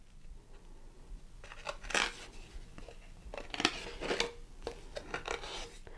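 Embroidery floss strands pulled into the slits of a cardboard disc loom: several short, scratchy rasps of thread dragging against the cardboard edges, with the cardboard handled in between.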